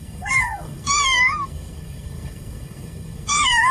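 Kittens mewing: three high mews, a short arched one about half a second in, a longer one about a second in, and another near the end.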